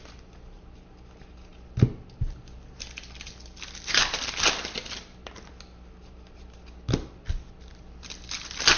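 Foil trading-card pack wrappers being torn open and crinkled by hand, in three bursts of rustling with a couple of soft knocks between them.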